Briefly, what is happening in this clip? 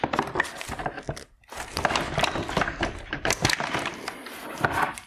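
Plastic wire-harness clips being pried out of a plastic headlight housing with pliers, one by one: repeated irregular cracks, snaps and knocks of hard plastic, with a few short pauses.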